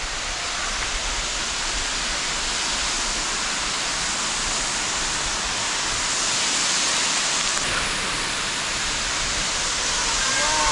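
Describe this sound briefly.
Steady rushing roar of a waterfall heard from a lookout above the gorge.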